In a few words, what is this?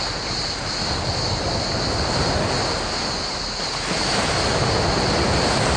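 sea waves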